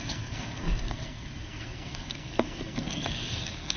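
Paper pages of a printed instruction booklet being handled and turned, with light rustling, a few small clicks and a brief dull bump about a second in.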